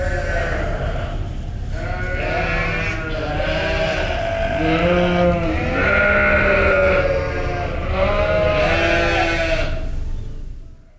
This is the sound of the lambing barn in which the ewes and their lambs are currently being kept. It is full of recently born lambs and ewes, and pregnant ewes who are about to have their lambs.